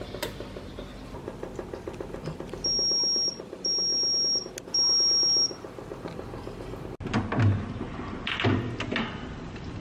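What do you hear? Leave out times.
A kitchen appliance hums steadily under scattered clinks and knocks of dishes and utensils. The hum stops.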